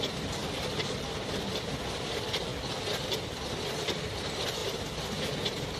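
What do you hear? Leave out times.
Automatic snack weighing and packaging line running: conveyors and a multihead weigher hum steadily, while puffed snack sticks pour into the weigher's hopper with a dense rattle of small clicks.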